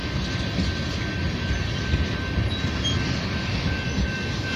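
Loaded tank cars of a freight oil train rolling past, a steady rumble of wheels on the rails.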